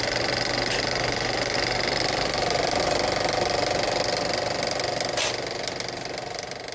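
Film projector running: a steady, rapid mechanical clatter with a whir, a sharp click about five and a half seconds in, then fading away near the end.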